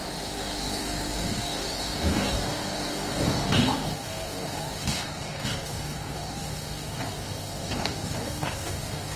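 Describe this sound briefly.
Steam locomotive 03 2155 being turned on a turntable: a steady low mechanical hum and rumble.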